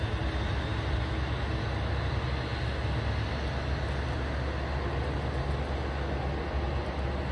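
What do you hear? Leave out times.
Steady low rumble and hiss of a Boeing 737-846 airliner being pushed back by a tug. The level stays even, with no rising engine whine.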